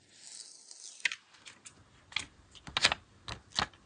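A foil sticker being peeled off its paper backing by hand: a faint rustle, then a few sharp crinkles and clicks of the paper and foil.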